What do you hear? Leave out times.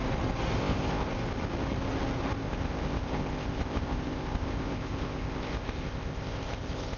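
Supercharged Honda S2000's four-cylinder engine running hard at track speed, heard from inside the cabin over loud road and wind noise. The engine note holds fairly steady, shifting in pitch a few times.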